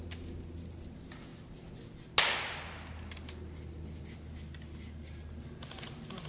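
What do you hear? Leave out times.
A single sharp crack.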